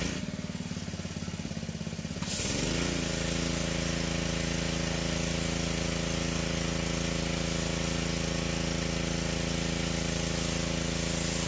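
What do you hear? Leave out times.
Pressure washer running steadily with the hiss of its spray.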